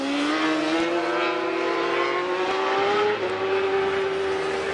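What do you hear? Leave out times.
Superbike racing motorcycles' engines at high revs around the circuit, several engine notes rising and falling and overlapping as riders accelerate, shift and brake.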